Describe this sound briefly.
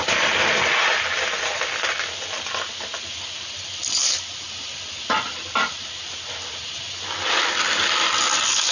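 Dry pasta shells poured in several bursts into a kazan of simmering zirvak broth.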